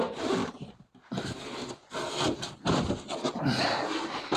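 Rigid PIR foam insulation board scraping and rubbing against timber rafters and their metal fixings as it is forced into place, in several uneven pushes, with grunts of effort.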